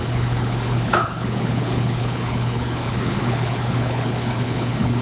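Ryko R-784 rollover car wash running its spinning side brushes against a car, a steady wash of brush scrubbing and water spray over a constant low machine hum.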